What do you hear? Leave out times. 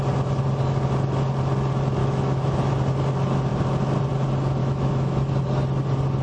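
Piper PA-32 Cherokee Six's six-cylinder piston engine and propeller heard from inside the cockpit, running steadily.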